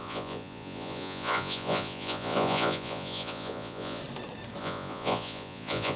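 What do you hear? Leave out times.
Scattered clicks and plastic rustles of a power supply tester's connectors being fitted onto a PC's 24-pin and CPU power cables by gloved hands.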